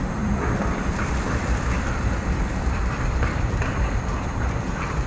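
A seafood and squash-purée sauce sizzling steadily in a frying pan over a gas flame, with a metal spoon stirring it and giving a few light scrapes against the pan.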